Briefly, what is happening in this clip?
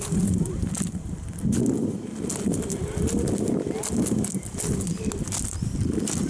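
Footsteps crunching on beach pebbles at a walking pace, each step a sharp crunch, with wind rumbling on the microphone.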